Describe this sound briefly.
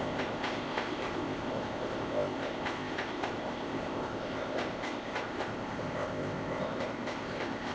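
R160 subway train arriving and braking to a stop, with its wheels rumbling and squealing on the rails.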